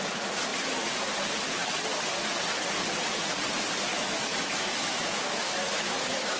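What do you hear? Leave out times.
Steady rushing splash of a water jet pouring from a curved metal spout into a shallow pool.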